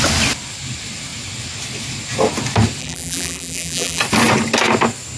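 Light handling noises from hands working on engine-bay wiring: a sharp click about two and a half seconds in and a short cluster of knocks ending in another sharp click about four and a half seconds in.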